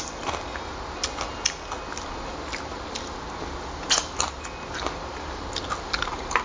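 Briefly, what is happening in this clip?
Close-miked eating sounds of someone chewing dried fish and fried shirataki rice: irregular sharp clicks, crunches and lip smacks, over a steady low hum.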